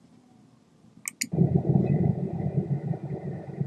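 Two sharp clicks a fraction of a second apart, then the low, fluctuating rumble of outdoor night-time city ambience picked up by a phone's microphone.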